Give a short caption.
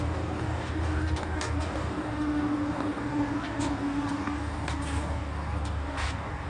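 Tennis rally.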